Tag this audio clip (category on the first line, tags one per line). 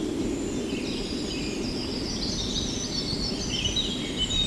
Soundscapes > Nature
alice-holt-forest
nature
Dendrophone
raspberry-pi
sound-installation
data-to-sound
artistic-intervention
natural-soundscape
soundscape
field-recording
weather-data
phenological-recording
modified-soundscape